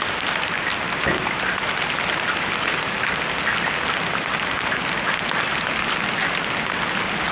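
Light rain pattering on fallen leaves: many faint, scattered ticks over a soft hiss.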